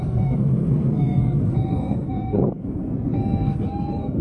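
Paragliding variometer beeping in short, steady pulses, about two a second, its pitch stepping higher near the end: the sign of the glider climbing in rising air. Wind rushes over the microphone underneath.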